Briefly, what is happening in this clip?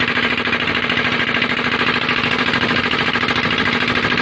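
Engine of a motorized outrigger banca running steadily under way, a constant drone with rapid even firing.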